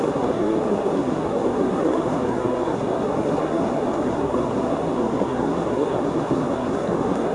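Steady rush of river water flowing over rocks and riffles, heard close to the microphone.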